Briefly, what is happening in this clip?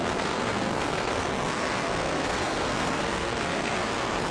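Steady rushing noise on a model plane's onboard FPV audio as it glides with its electric motor off, so no motor tone is heard.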